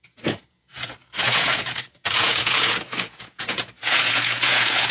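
Wax paper bags crinkling as they are handled and opened. Two short clicks come in the first second, then several longer bursts of rustling.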